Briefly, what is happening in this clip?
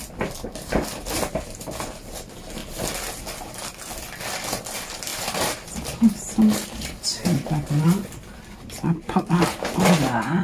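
Loose paper pieces and a paper doily rustling and crinkling as they are handled and laid down.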